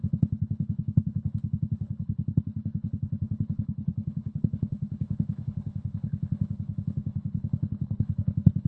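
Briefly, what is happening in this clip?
Motorcycle engine idling steadily, with an even, rapid exhaust pulse that does not rise or fall.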